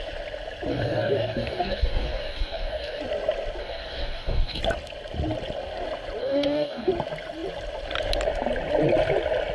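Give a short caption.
Swimming pool heard underwater: a steady muffled rush of moving water.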